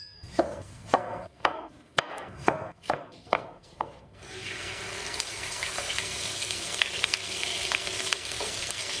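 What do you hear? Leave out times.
Close-up kitchen cooking sounds.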